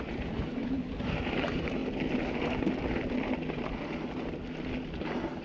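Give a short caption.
Mountain bike rolling fast down a dirt singletrack: tyres rumbling and rattling over the trail with a few knocks, and wind buffeting the camera microphone.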